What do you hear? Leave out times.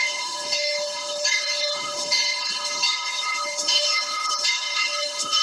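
Southern Railway 4501, a 2-8-2 Mikado steam locomotive, moving slowly at close range.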